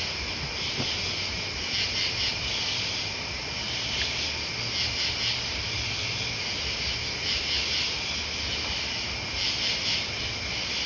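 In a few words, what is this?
crickets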